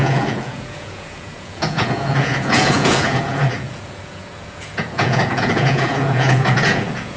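LG TurboDrum top-loading washing machine agitating in its wash cycle: the motor and gearbox run in bursts of about two seconds with a low hum and clicking rattle, pausing for about a second and a half between them as the pulsator turns back and forth. The gearbox is very noisy while washing, the sign of worn gearbox bearings.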